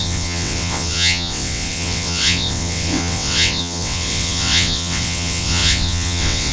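A bird repeats a short, high call that slides downward, about once every second and a bit. Behind it runs a steady high-pitched hiss that swells twice in the second half.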